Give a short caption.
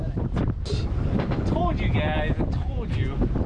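Strong wind buffeting the microphone.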